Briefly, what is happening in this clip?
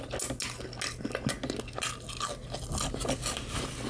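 A person chewing and biting food close to the microphone.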